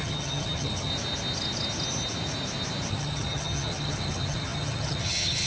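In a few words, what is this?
cricket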